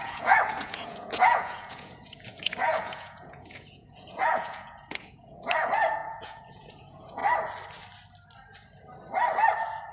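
A dog barking in short, high yips, one or two at a time, every second or two, loudest at the start.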